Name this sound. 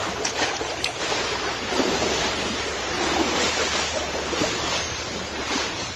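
water splashing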